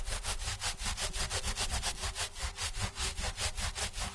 dry rub
Rubbing a mostly dry dishcloth back and forth.
cloth, dishrag, dry, fabric, friction, grind, rag, rub, rubbing